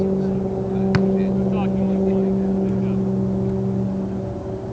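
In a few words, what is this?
motor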